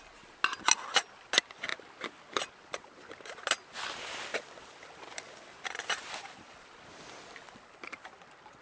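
Metal camping pot, its lid and wire bail handle clinking and tapping as they are handled and the pot is set onto a small camping stove. A quick run of sharp clinks comes in the first few seconds, then a short rustle, then a few scattered taps, the last near the end.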